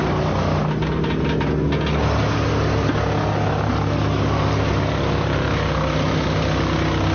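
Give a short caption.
A Bandit wood chipper and the grapple loader feeding it running together: a loud, steady engine drone while the grapple pushes brush into the chipper's infeed.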